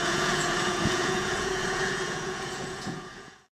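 Fixed-gear bicycle ridden on aluminium training rollers: a steady whirring hum from the tyres and spinning roller drums, with a single knock about half a second in. The hum fades out near the end.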